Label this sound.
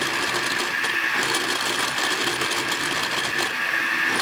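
milling machine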